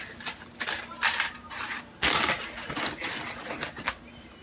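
Tortilla chips clicking and crackling as they are set down one at a time on a plate, a few irregular light clicks with one sharper crack a little past two seconds in.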